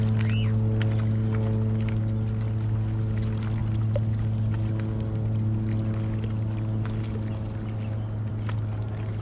興達港遊艇碼頭, Qieding Dist., Kaohsiung City - At the marina
At the marina, Plane flying through, Bird call, Sound of the waves
Zoom H2n MS+XY
Jiading District, Kaohsiung City, Taiwan, 7 May 2018